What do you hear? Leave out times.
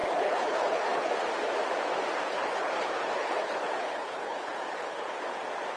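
Mountain stream flowing over stones.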